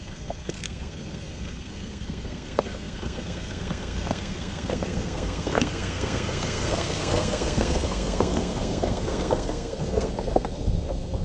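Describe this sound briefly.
A 4x4 pickup truck descending a rough stony track: a low, steady engine rumble.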